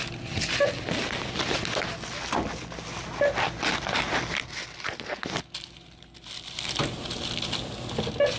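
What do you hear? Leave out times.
Rustling and crinkling handling noise from a phone held in the hand as a camera, with scattered irregular clicks and knocks as fingers shift on it.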